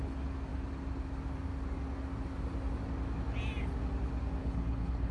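Steady low mechanical hum, like a vehicle engine running, with one short high-pitched cat mew about three seconds in.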